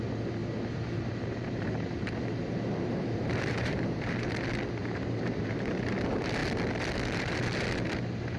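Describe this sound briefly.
Motorcycle riding at a steady speed, with heavy wind rushing over the microphone and the engine's steady low hum under it.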